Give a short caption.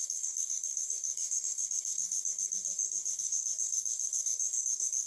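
Electric fish-shocking inverter machine running under load, driving its output into a thin wire that glows red-hot: a loud, high-pitched whine pulsing fast and evenly.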